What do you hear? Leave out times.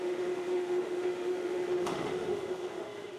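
Rikon 12-210H helical-head jointer/planer running with a steady hum, its infeed rollers engaged.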